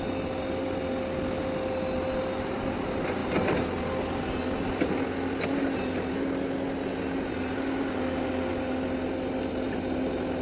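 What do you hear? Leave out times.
L&T-Komatsu PC200 hydraulic excavator running.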